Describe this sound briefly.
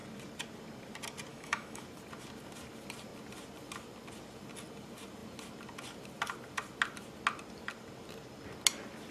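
Scattered light clicks and taps of metal and polymer gun parts being handled and worked with a small screwdriver on a BRS-99 9mm carbine during reassembly.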